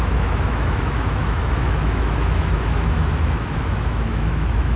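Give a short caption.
VL10 electric locomotive hauling a passenger train slowly into the station, a steady low rumble.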